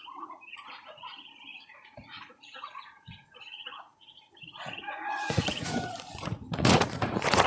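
Young ducklings peeping in short, faint high calls, then rustling and scraping of a woven feed sack, loudest over the last second and a half.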